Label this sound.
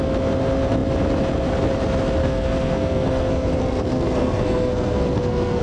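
motorcycle engine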